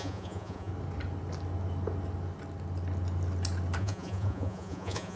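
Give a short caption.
Close-up eating sounds: chewing.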